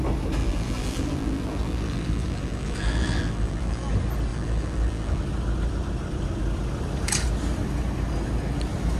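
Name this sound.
traffic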